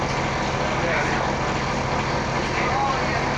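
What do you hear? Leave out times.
Inside an Orion VII hybrid-electric transit bus standing with its drivetrain running: a steady hum with several constant tones.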